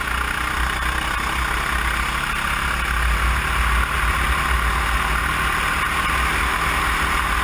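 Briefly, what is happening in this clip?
Sodikart RT8 rental kart engine running at speed around the track, its revs slowly rising and falling through the corners, under a heavy rumble of wind and vibration on the onboard camera.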